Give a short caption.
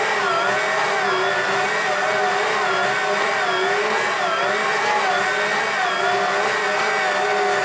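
Karaca Mastermaid Chef Pro 1750 W stand mixer running, its dough hook kneading mantı dough in the steel bowl.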